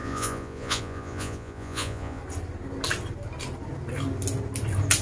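Crisp snaps and crunches, roughly two a second and irregular, from raw vegetables and leaves being chewed and snapped apart by hand.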